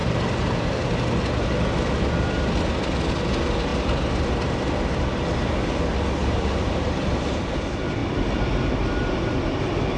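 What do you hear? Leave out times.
English Electric Class 37 diesel locomotive with its engine running steadily.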